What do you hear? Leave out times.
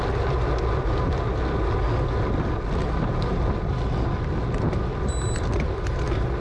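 Wind rushing over the microphone of a camera on a moving bicycle, with tyres rolling on asphalt: a steady, loud, even noise with a faint steady whine.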